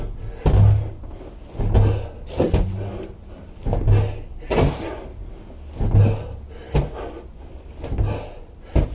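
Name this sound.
medicine ball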